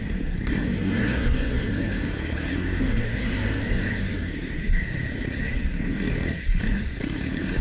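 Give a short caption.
Enduro dirt bike engine revving up and down over and over as the bike is ridden along a rutted snowy trail, with scattered sharp knocks and clatter as it goes over bumps.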